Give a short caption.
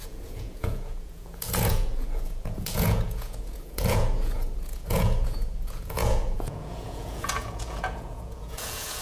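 Chef's knife chopping sage leaves on a wooden cutting board.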